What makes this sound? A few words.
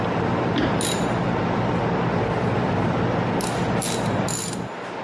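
ratchet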